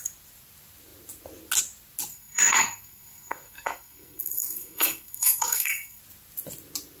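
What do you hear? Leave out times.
Thick glossy slime squishing and popping with small sticky clicks as it is worked out of small glass cups by hand.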